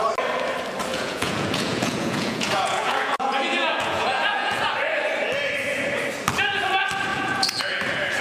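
Live basketball game sound in a gym: a basketball bouncing on the court floor, with a few sharp impacts, under indistinct voices of players calling out, echoing in the large hall.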